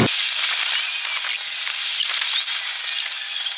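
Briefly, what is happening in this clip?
A plastic grease packet crinkling as it is squeezed out into a CV joint housing, with soft squelching of the grease and a few sharp clicks.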